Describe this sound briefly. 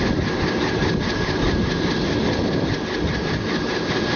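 Kaman HH-43 Huskie helicopter running on the ground with its intermeshing twin rotors turning.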